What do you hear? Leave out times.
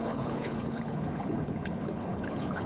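Steady wind on the microphone and water lapping against a kayak hull, with a few light clicks and knocks.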